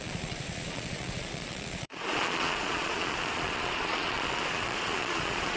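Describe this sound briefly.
Mahindra Scorpio SUV's engine running with a low, pulsing rumble while off-roading.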